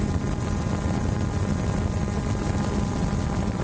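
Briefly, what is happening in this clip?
Hubsan H109S quadcopter's motors and propellers whirring steadily in flight, close to the mic with a broad rush of air under a held multi-pitched whine.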